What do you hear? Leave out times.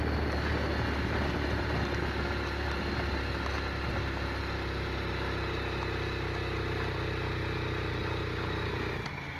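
Small motorcycle engine running steadily while riding, with road and wind noise.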